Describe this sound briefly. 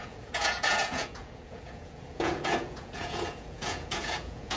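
Intermittent metal clanks, scrapes and rattles as the grill's metal drip tray is handled and slid back into the Cuisinart Twin Oaks pellet and gas grill.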